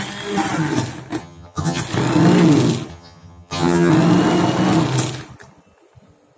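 Electric hand blender running in a glass bowl, blending cold milk, coffee, ice cream and ice cubes into cold coffee. It runs in three bursts: a short break just under two seconds in, a longer one around three seconds, then it stops about five and a half seconds in. A couple of faint clicks follow.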